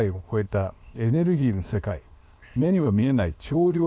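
A voice narrating in Japanese, with a steady high-pitched tone underneath.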